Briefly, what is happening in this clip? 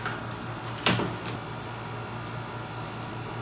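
Sheets of paper rustling as they are handled and lifted, with scattered light clicks and knocks over a faint steady hum.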